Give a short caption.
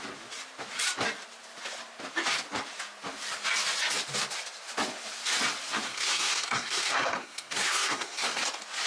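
Clothes and storage boxes being pulled off wardrobe shelves: repeated rustling and swishing of fabric, with knocks and scrapes against the shelves, at an irregular pace.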